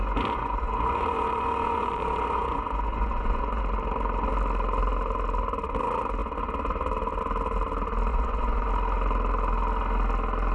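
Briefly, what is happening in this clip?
Motocross dirt bike engine heard close up.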